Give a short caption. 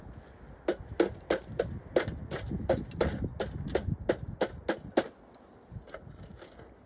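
A butane torch's flame hissing steadily against lump charcoal.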